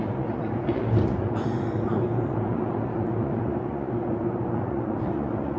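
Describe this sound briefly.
Steady mechanical drone with a constant low hum.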